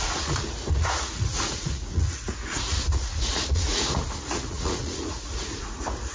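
Fabric rustling and irregular soft thumps as a person lying on a wooden floor wriggles and tugs a fabric mermaid tail up over the hips.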